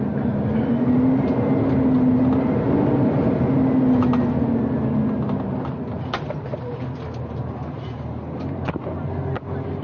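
Diesel engine of an Iveco Acco garbage truck running under way, heard from inside the cab. The engine note rises and falls a couple of times, then drops away about halfway through as the truck slows. Two sharp knocks come in the last few seconds.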